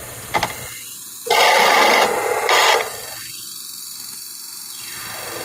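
Portable DVD player's disc drive seeking on the black screen between titles: a small click about half a second in, then a short burst of noise and a second, shorter one about half a second later.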